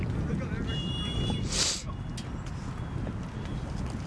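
Wind buffeting an outdoor microphone as a steady low rumble, with faint distant voices from the field. A faint high tone sounds about a second in, and a short hiss just before two seconds.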